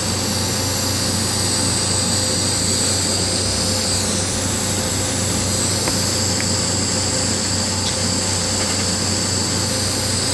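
Steady room tone: an even hiss with a low electrical hum and a thin, high-pitched whine, with no distinct event.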